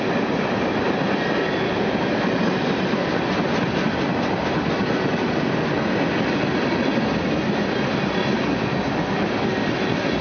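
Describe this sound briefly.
Freight train of tank cars rolling past at close range: a steady, even noise of steel wheels running on the rail, with no horn or locomotive engine standing out.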